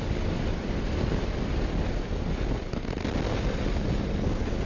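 Loud, steady wind noise buffeting the microphone of a Bajaj Dominar 400 motorcycle riding fast on the highway, with the bike's engine and road noise underneath.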